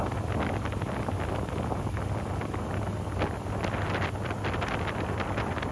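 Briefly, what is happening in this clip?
Boat under way: the steady low hum of its motor under heavy wind buffeting on the microphone and the rush of water past the hull.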